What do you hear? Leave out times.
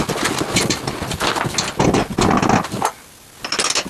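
Metal frame rails of an inflatable pontoon boat being fitted back into the seat frame: irregular clicks, knocks and rattles of metal parts, with a couple of longer scraping, rustling stretches as the pontoon is shifted.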